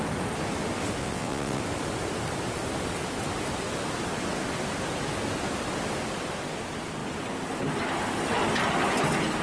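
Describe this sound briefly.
Fast, flood-swollen river rushing over rocks and boulders, a steady loud rush of water.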